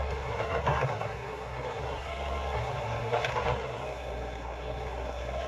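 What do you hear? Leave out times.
Caterpillar excavator working, its diesel engine running steadily under a low rumble with a whine that sags slightly in pitch now and then. Several short knocks and clatters come through it.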